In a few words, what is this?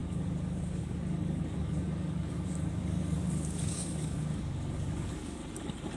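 boat engine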